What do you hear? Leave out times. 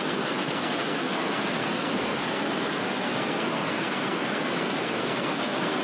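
Waterfall and rapids: white water pouring over rock ledges, a steady rushing hiss.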